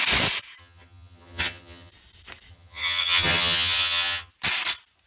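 Compressed air from a hand blow gun hissing into the outlet of a brake master cylinder to blow out its rear piston and seals, in three loud blasts: a short one at the start, a longer one of about a second and a half past the middle, and a brief one just after.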